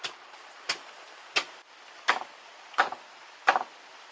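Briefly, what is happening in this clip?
A hatchet chopping a log into small chips on a wooden block.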